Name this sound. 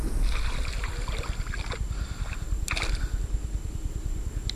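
wind, fish splash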